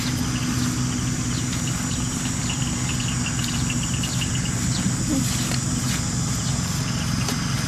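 Insects buzzing steadily in a wet grassy field, with a run of quick chirps in the middle and a few sharp clicks over a low steady hum.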